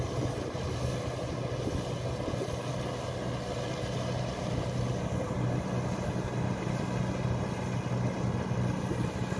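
A 1977 New Holland Clayson 1540 combine harvester running steadily while harvesting winter barley: a constant low engine drone that does not change.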